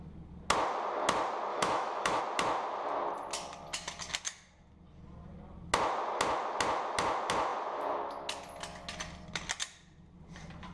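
Rapid pistol fire echoing in an indoor concrete-block shooting bay: a fast string of shots starting about half a second in, a pause of over a second, then a second fast string.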